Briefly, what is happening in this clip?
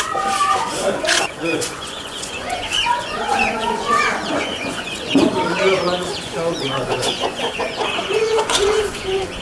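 Chickens clucking.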